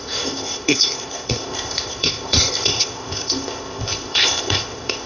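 Metal fork clinking and scraping against a ceramic plate as it cuts through soft bean-covered tortillas: a string of about ten sharp clicks, the loudest near the middle and again about four seconds in.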